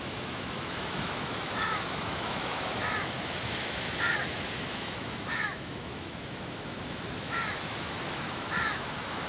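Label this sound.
bird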